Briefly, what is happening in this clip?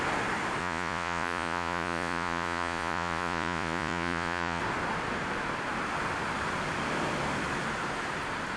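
Jet airliner engines running on the runway, heard at a distance as a steady broad rumble with a faint whine. Gusty storm wind buffets the microphone.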